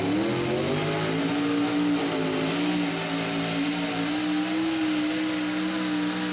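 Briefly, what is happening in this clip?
Twin-turbocharged pulling truck engine at full throttle under load, pulling a weight-transfer sled.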